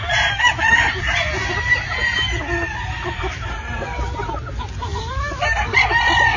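A flock of gamefowl chickens and roosters calling over one another: many short clucks and squawks, with roosters crowing.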